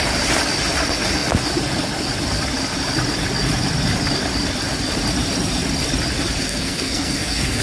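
Insects chirring steadily at a high pitch, with one sharp click about a second in and a couple of fainter ticks before it.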